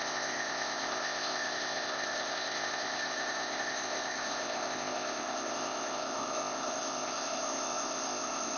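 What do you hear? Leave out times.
Kearney & Trecker milling machine running a face mill across a cast iron straight edge: a steady cut with several high, even whining tones over a dense grinding noise.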